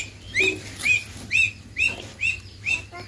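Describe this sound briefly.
A bird calling close by.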